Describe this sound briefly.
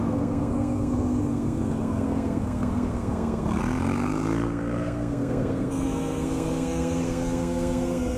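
Motorcycle engine running steadily under way.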